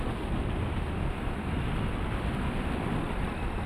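Steady rush of wind and road noise from a motorcycle cruising at highway speed, with wind buffeting the microphone.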